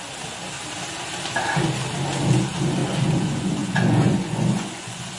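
Kofta sizzling on a griddle pan over a gas burner, with two short clinks of a fork against the pan about a second and a half and three and a half seconds in as pieces are lifted off.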